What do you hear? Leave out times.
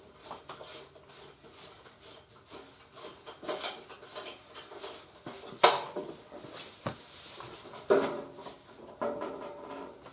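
Irregular clunks, knocks and rubbing from a steel car fender being handled and fitted against the body.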